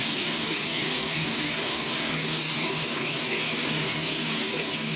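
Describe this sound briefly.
A shower running: water spraying in a steady, even hiss that never changes.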